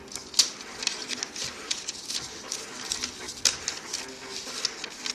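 Sheet of origami paper rustling and crackling as it is handled, flipped and creased, with a run of sharp crinkles. Two crackles stand out as loudest, about half a second in and just past the middle.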